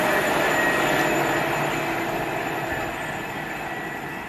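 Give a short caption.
London Northwestern Railway Class 350 Desiro electric multiple unit running through the station.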